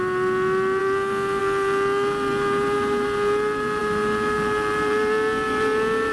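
Motorcycle engine pulling steadily under throttle in one gear, its pitch rising slowly and evenly as the bike gains speed, over wind and road noise.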